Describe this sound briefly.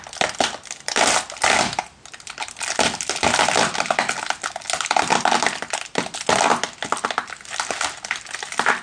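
Foil-wrapped chocolate Saint Nicholas figure crinkling and cracking as it is crushed and ground flat under a sneaker sole.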